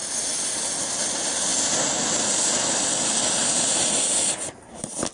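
Panda Magic Spin Ball, a small Class 1 firework spinner, burning in the grass with a steady hissing rush. About four and a half seconds in it ends in a quick run of sharp crackling pops.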